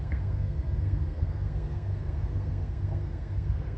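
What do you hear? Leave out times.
Steady low rumble and hum with a faint hiss over it, unchanging throughout.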